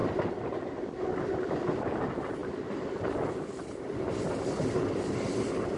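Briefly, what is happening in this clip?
Series 900 electric multiple unit of the Belo Horizonte metro running along the line, with a steady rumble of wheels on rail and recurring rail clicks.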